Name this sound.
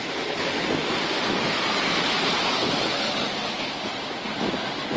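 tyres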